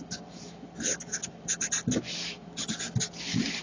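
Felt-tip marker drawing on paper: a quick run of short scratchy strokes hatching in an area, with a few longer strokes and light taps of the pen tip.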